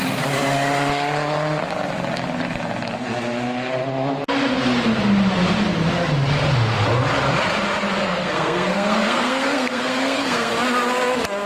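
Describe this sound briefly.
Rally cars, among them a Volkswagen Polo, a Ford Fiesta and a Peugeot 207, passing one after another through a tight bend under hard driving. Each engine revs up and down sharply through braking, downshifts and acceleration, and the sound cuts abruptly from one car to the next several times.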